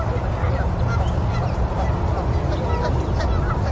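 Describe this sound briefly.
A flock of geese honking: many short honks overlapping and repeating throughout, over a steady low rumble.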